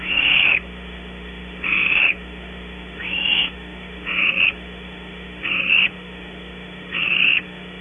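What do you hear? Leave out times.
Barn owl owlet giving repeated raspy hissing calls, the begging "snore" of a nestling.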